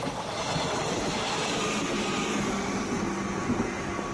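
JR Shikoku 121 series electric train passing close by: the running noise swells as it arrives and eases as it moves away, with a faint tone underneath that falls slightly in pitch as it goes by. There are a couple of sharp clacks about three and a half seconds in.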